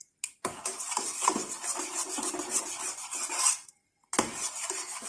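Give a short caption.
A metal spoon stirring and scraping against the inside of a small stainless steel pot as leftover soap pieces melt in milk, with a few brief breaks.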